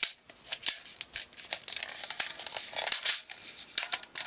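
.223 cartridges being loaded from a stripper clip through a loader into an AR-15 magazine: an uneven run of sharp metallic clicks and scrapes as the rounds are pushed down into the magazine.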